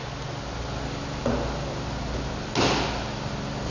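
Quarter-turn latch and plastic side panel of a Polaris Titan snowmobile clicking into place: one sharp click a little under three seconds in, with a faint tap about one and a half seconds in. Otherwise near silence.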